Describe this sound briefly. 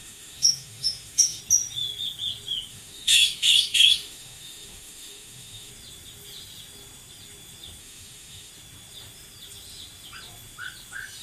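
Small birds chirping in quick runs of sharp, high chirps.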